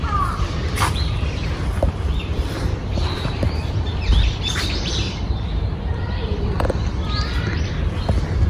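Small birds chirping in the trees, many short sweeping chirps scattered throughout, over a steady low background rumble. A few sharp clicks are heard, the loudest about four seconds in.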